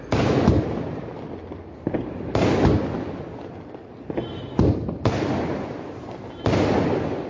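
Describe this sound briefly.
A 30-shot sky shot fireworks cake (Elephant Brand 'Night India') firing in sequence.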